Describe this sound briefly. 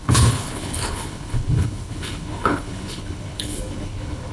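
A refrigerator door being handled and shut on a thermocouple wire: a few scattered knocks and clicks.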